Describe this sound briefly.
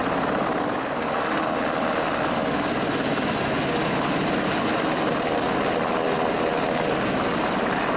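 Sikorsky UH-60A Black Hawk helicopter hovering close by, its main and tail rotors and twin turboshaft engines running loud and steady.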